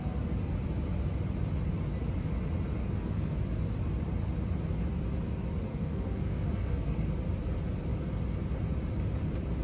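Steady cabin noise of an Airbus A319 on approach with its flaps extended: a low, even rumble of jet engines and rushing air heard from inside, with a faint steady hum.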